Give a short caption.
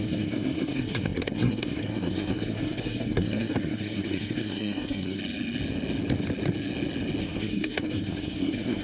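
Mountain bike riding over a dirt singletrack, recorded on a moving action camera: continuous rumble and rush of the ride, with frequent rattling clicks and knocks over the bumps.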